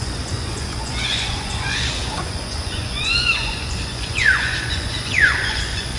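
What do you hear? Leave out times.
Wild birds calling.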